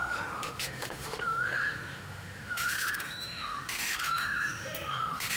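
Crows cawing repeatedly, about one harsh caw every second or so. There are a few sharp little crunches from a knife cutting an apple held in the hand.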